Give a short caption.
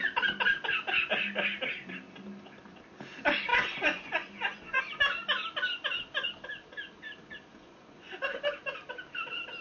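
A teenage boy in a helpless fit of laughter. It comes in several long bursts of rapid ha-ha pulses, with short, quieter pauses for breath between them.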